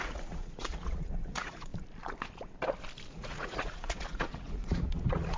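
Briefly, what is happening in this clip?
Footsteps in rubber boots squelching and splashing through waterlogged, mossy forest ground, with grass and twigs brushing.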